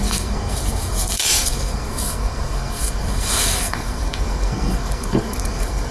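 Handling of a nylon baton pouch as it is opened and the foam-gripped telescopic baton is drawn out: soft fabric rustling, one short loud rip about one and a half seconds in, and a brief scraping rustle a little after three and a half seconds.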